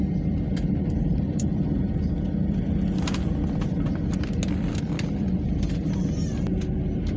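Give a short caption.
Airliner's steady low rumble, with scattered faint clicks.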